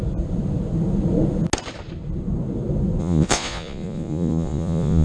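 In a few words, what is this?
rifle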